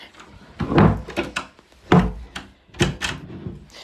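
A bedroom door is pushed to and bangs against its frame three times, the first two knocks the loudest, without latching: the door no longer closes properly.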